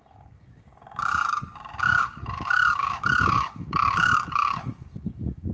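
Demoiselle crane calling: a run of about seven short, harsh calls, each dipping slightly in pitch, from about a second in until near the five-second mark.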